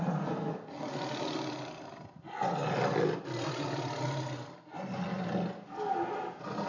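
Tiger roaring over and over: a run of about six rough, drawn-out roars, each a second or so long, starting abruptly.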